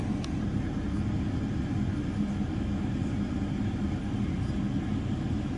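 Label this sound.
diesel engine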